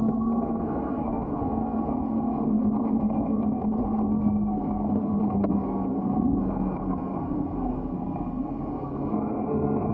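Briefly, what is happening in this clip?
Continuous ride noise: a steady hum and rumble whose pitch wavers and rises in places.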